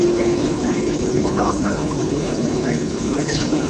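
A steady hum fills the room, with faint voices talking in the background.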